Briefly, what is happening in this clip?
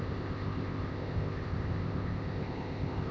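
Steady rush of airflow over a glider in flight, heard from inside the cockpit under the canopy.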